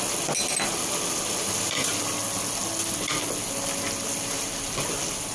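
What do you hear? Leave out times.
Spaghetti sizzling in a hot wok while two wooden spatulas toss it, with about half a dozen sharp knocks of the wooden spatulas against the pan.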